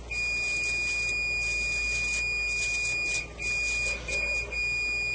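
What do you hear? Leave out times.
Electrocautery unit's high, steady activation tone, sounding in long stretches broken by short gaps as the current is switched on and off, while the final cautery dries the base of a curetted basal cell carcinoma wound.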